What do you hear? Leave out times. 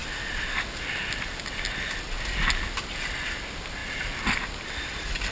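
Water sloshing and splashing in irregular strokes in a cave's freshwater pool, with a few sharp knocks.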